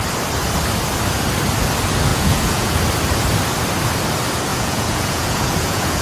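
Steady rushing hiss of moving air with an uneven low rumble underneath; no distinct motor whine or pitched tone stands out.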